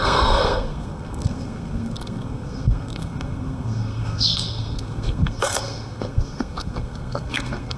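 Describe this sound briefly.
Close-miked eating: metal tongs clicking and scraping against a plate of rice, instant noodles and omelette, with chewing in between.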